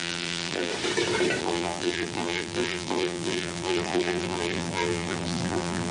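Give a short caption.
Diced corn and carrot stir-frying in a hot steel wok: the oil sizzles steadily while a metal spatula scrapes and clacks against the wok.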